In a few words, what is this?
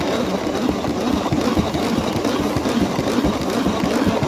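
food chopper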